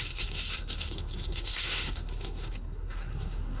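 A foil Pokémon booster pack being torn open and crinkled. There is a sharp rip at the start and another burst about two seconds in, then quieter handling. A steady low hum runs underneath.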